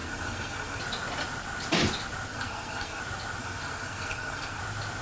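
Ceiling fans running fast, a steady low hum and a thin steady whine with light ticking about twice a second. A single sharp knock about one and a half seconds in.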